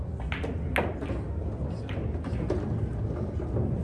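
Pool shot: a click of the cue tip on the cue ball, then about half a second later a louder, sharp clack of the cue ball hitting an object ball, followed by a few fainter ball clicks, over a steady low hall hum.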